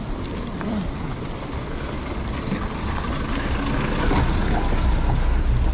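Wind rumbling on an action camera's microphone while riding, with the hiss of rushing water growing louder toward the end.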